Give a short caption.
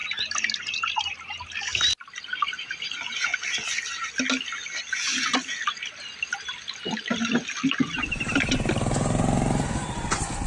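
Shallow stream trickling and splashing over stones.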